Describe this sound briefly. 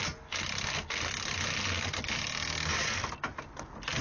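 Four sharp metal clinks.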